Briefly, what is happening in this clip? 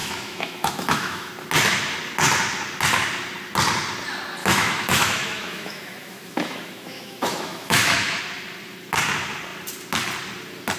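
Basketball bouncing on a hardwood gym floor.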